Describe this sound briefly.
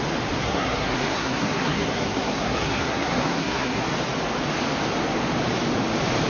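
Rough Pacific surf breaking and washing over coastal rocks.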